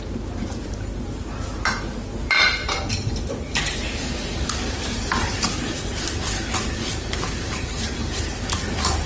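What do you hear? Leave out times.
Stainless steel bowls clinking a few times as pieces of salted fish are tipped from one into the other.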